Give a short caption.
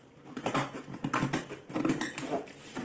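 Clear plastic stretch wrap crinkling and tearing as it is slit with a utility knife and peeled off a cardboard box, in irregular crackles and rustles.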